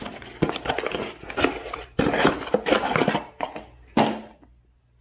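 Small cardboard box being opened by hand: a run of scraping, rustling cardboard with a few sharp knocks as the flaps are pulled open and a horn is slid out, stopping about four seconds in.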